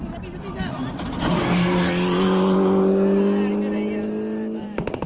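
Rally car engine held at high revs at full throttle as the car comes down a gravel stage and passes close by, its note steady for about three seconds. A few sharp cracks follow near the end, then the sound falls away.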